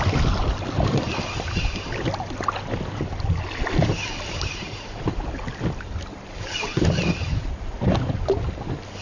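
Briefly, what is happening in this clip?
Water sloshing and splashing in irregular strokes, over a steady low rumble of wind on the microphone.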